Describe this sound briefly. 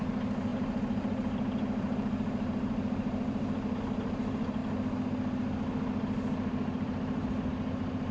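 Steady drone of a Freightliner Cascadia semi truck's diesel engine, heard from inside the cab.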